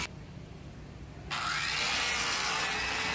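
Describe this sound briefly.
Electric angle grinder with a buffing pad running against a polished granite countertop, a steady whine with the pad rubbing on the stone; the grinder runs at reduced speed on a 110-volt adapter.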